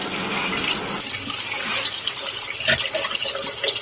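Kitchen tap running, its stream splashing into a bowl of water in a steel sink, with one sharp click about three seconds in.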